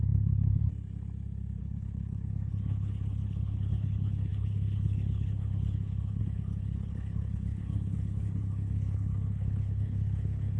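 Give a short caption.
Volkswagen Golf 4's 1.9 TDI four-cylinder turbodiesel starting from cold at about −10 °C.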